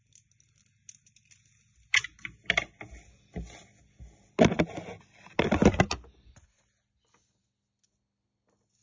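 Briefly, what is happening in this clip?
Round apatite stone beads of a necklace clicking and clacking against each other as the strand is handled and bunched in the hands.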